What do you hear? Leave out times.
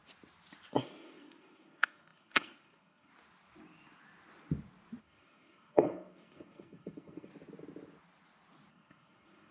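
Small plastic and metal parts of a power-steering idle-up valve handled and fitted together by hand, giving scattered light clicks and taps.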